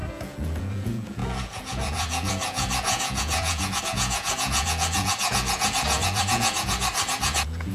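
Hand file rasping back and forth across the steel of a knife blade cut from a circular-saw disc, in quick repeated strokes that start about a second in and stop shortly before the end.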